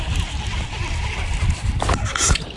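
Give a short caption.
Wind rumbling on the microphone out on open water.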